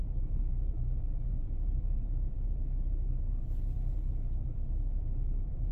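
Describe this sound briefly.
Mercedes-Benz car engine idling steadily, a low even drone heard from inside the cabin.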